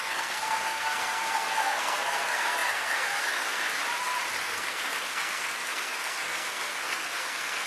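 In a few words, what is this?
audience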